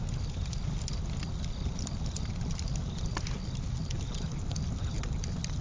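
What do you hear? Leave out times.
Fire crackling.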